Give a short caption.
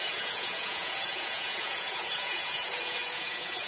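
Large band sawmill cutting through a big log: a steady high saw hiss over the machine's running noise.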